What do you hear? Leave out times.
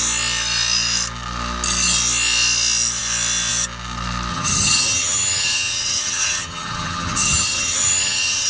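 Ryobi 6-inch bench grinder motor running steadily while a steel lawnmower blade is ground against its wheel to sharpen the edge.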